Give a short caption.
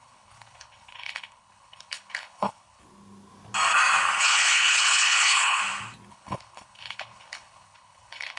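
Sound decoder of a TT-scale class 754 diesel locomotive model playing through its speaker.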